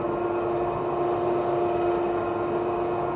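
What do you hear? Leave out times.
Electric motor of a motorized projection screen running as the screen rolls up.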